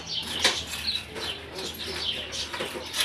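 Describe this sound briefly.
Small birds chirping again and again in short, quick falling notes, with several sharp clicks or knocks.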